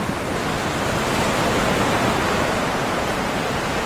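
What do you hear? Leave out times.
Ocean surf breaking on a beach.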